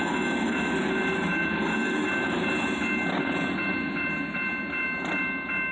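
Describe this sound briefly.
Freight train of covered hopper cars rolling past a grade crossing.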